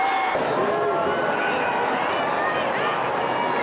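Many voices talking and calling out at once, none clear: the chatter of a crowd of football players gathered together. About half a second in, the sound cuts to a closer, fuller mix of voices.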